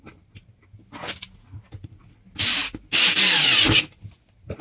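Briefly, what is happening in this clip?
Workshop handling noises: irregular clicks, knocks and rubbing of small hard parts being handled.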